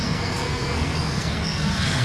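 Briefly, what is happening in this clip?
A steady low background rumble. Over it come a few faint clicks as a kitchen knife cuts pieces of king mackerel in a steel platter.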